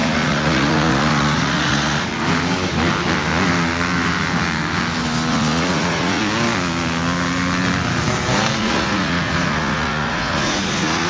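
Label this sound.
motorcycle engine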